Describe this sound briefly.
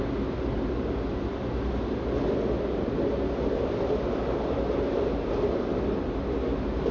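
Passenger train heard from inside the carriage while running: a steady rumble of wheels on rails with a low drone underneath.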